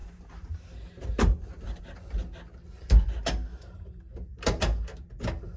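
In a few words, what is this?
door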